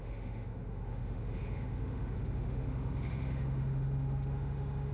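Semi truck's diesel engine running, heard from inside the cab, its steady hum swelling a little in the middle. A few faint short squeaks come about every second and a half.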